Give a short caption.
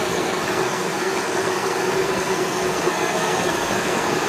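Gas torch burning with a steady, loud rushing hiss as it heats the handle joint of a metal milk can for silver soldering.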